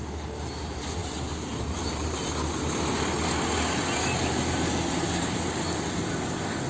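Heavy diesel tractor-trailer hauling a shipping container driving past close by: steady engine drone with tyre and road noise, growing a little louder through the middle as it draws level.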